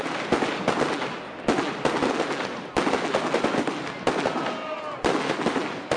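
Fireworks display going off: a rapid series of sharp bangs from bursting shells, sometimes two or three a second, with dense crackling filling the gaps between them.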